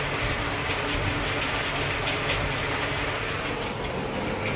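Steady hiss of heavy thunderstorm rain, with a faint steady low hum underneath and no thunderclap.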